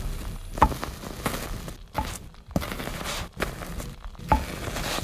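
Food sizzling steadily in a frying pan, with a spatula scraping and tapping against the pan several times.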